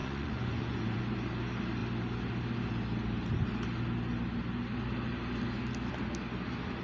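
A steady engine drone, a low even hum that holds one pitch throughout, with a single soft knock about three and a half seconds in.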